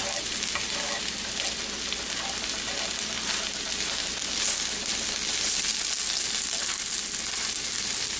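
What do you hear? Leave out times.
Breaded veggie chicken patties sizzling in hot oil in a nonstick skillet, fried alongside spinach and onions. A fork and a slotted spatula scrape and tap against the pan as the patties are turned.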